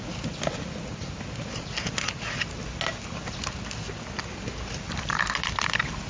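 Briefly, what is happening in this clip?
Raw plucked duck carcass being pulled apart by hand, giving scattered sharp crunching and cracking sounds, some in quick clusters.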